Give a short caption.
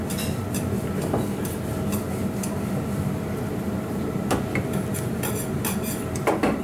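Wooden rolling pin rolling out paratha dough on a stainless-steel counter, with scattered light knocks and clicks of the pin against the steel.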